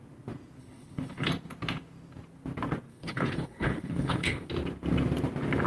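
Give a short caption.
Light clicks and taps of tools being handled against a metal XLR connector as its solder cups are tinned.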